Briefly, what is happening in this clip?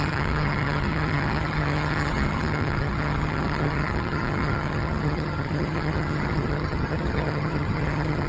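Steady engine and road noise heard from inside a moving vehicle.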